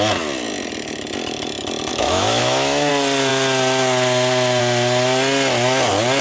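Gasoline chainsaw cutting a birch log. The engine pitch drops away at the start and runs lower and quieter for about two seconds, then revs back up and holds a steady high pitch as it cuts, with two short dips in pitch near the end.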